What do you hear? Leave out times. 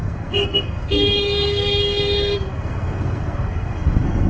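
A vehicle horn sounds in city traffic.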